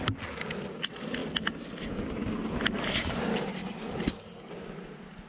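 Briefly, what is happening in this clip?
Bicycle rolling over a bumpy trail.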